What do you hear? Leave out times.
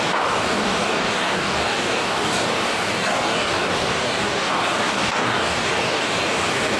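Knife blade tapping now and then on a plastic chopping board while cutting a green capsicum.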